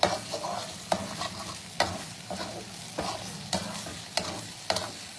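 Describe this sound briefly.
Chilli paste and tomato purée sizzling in oil in a pan.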